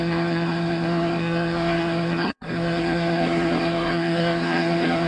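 Motorboat engine running steadily at cruising speed, a constant hum over the rush of water and wind. The sound cuts out for an instant about halfway through, then resumes unchanged.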